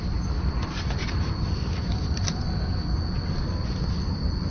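Night forest ambience: a steady high-pitched insect trill over a continuous low rumble on the microphone, with a few faint rustling ticks.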